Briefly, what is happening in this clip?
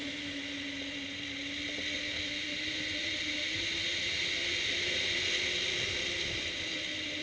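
Steady rush of air past a hang glider in flight.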